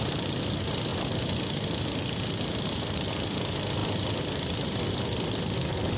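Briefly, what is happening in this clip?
Minibike's small engine running steadily at cruising speed, with wind rushing over the microphone.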